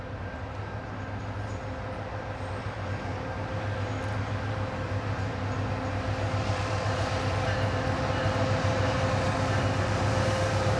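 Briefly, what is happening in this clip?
Canadian National freight train led by a GE ET44AC and an EMD SD70M-2 approaching and passing: the diesel engines and the rolling wheels build to a loud, steady rumble.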